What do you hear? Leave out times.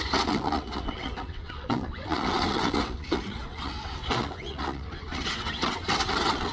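Radio-controlled demolition-derby cars whirring as they ram and push each other around a wooden-walled ring, with scattered knocks of collisions.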